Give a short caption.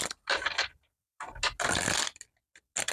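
Tarot cards being shuffled by hand, in about five short rasping bursts with brief pauses between them.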